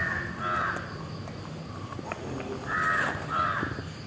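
A bird calling, four short calls in two pairs: one pair at the start and another about three seconds in.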